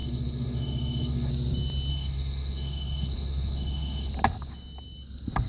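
Steady electrical hum from a Goodman GPH packaged heat pump as its fan is switched on from a test thermostat, with the fan not starting. The hum stops with a click about four seconds in, and another click follows about a second later.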